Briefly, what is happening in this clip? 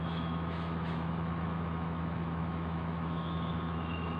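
A steady low hum over even background noise, unchanging throughout, with a few faint, brief high tones.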